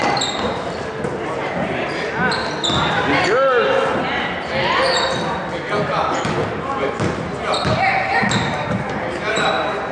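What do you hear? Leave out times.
Basketball game sounds in a large echoing gymnasium: indistinct voices of players and spectators calling out throughout, with the ball bouncing on the hardwood court and many short sharp knocks.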